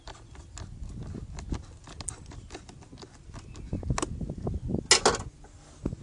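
Worm-drive hose clamp (jubilee clip) on an air intake hose being unscrewed with a flathead screwdriver: a run of irregular small clicks and ticks as the screw turns, with a louder clatter about five seconds in.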